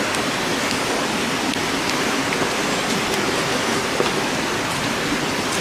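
Steady low hiss of outdoor background noise, with a couple of faint clicks about one and a half and three and a half seconds in.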